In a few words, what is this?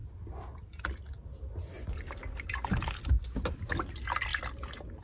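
water splashing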